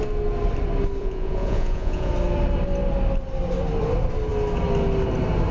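Inside a New Flyer D40LF diesel city bus under way: a steady low engine and road rumble with a driveline whine that slowly falls in pitch. The rumble dips briefly a little past halfway.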